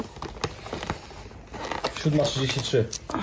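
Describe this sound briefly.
Cardboard door of a Kinder advent calendar being pulled open and the foil-wrapped chocolate egg inside handled.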